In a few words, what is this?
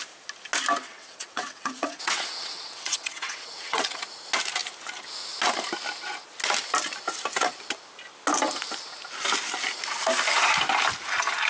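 wood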